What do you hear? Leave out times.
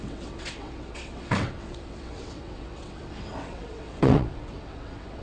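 A small pine stool and a framed mirror being shifted about on a tile floor: a few light wooden knocks.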